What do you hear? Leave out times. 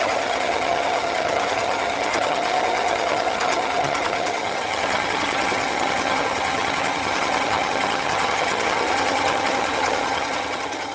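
Toyota 9090 electric sewing machine running continuously, its needle stitching decorative patterns through fabric, the motor tone shifting in pitch a few times as the speed changes.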